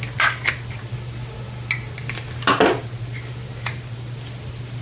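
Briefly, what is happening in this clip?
Scattered sharp clicks and snaps as a flat-head screwdriver pries at the plastic case of a GMC Acadia key fob and the case halves are worked apart by hand.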